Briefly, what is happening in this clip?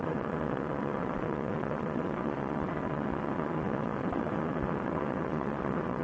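Paramotor trike engine running steadily in flight, a constant drone mixed with wind noise, heard muffled through a Bluetooth helmet-headset microphone.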